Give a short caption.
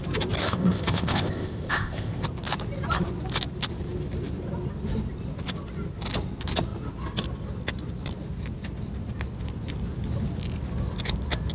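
Utility knife blade cutting and prying along the plastic seam of a fuel pump's coarse mesh strainer: a run of irregular sharp clicks and scratches.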